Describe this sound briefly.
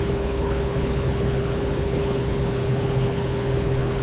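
Steady mechanical hum with a constant mid-pitched tone over a low hum and hiss, unchanging throughout.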